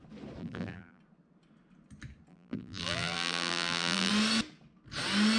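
Ryobi cordless drill with a 1/16-inch bit drilling into a die-cast metal car body. It makes two bursts: a run of under two seconds, then a shorter one of under a second. The motor pitch rises as each burst starts.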